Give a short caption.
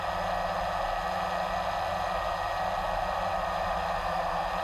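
Blade 350 QX3 quadcopter's four electric motors and propellers whirring steadily in flight, loud and close from the camera it carries.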